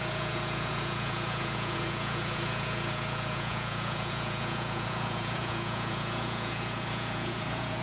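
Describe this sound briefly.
BCS rear-tine tiller's small petrol engine running steadily under load while its tines churn the soil.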